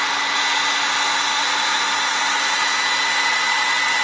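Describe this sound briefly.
Conair Cord Keeper handheld hair dryer running steadily, a rush of air with a steady high whine, heating foil-wrapped dyed hair.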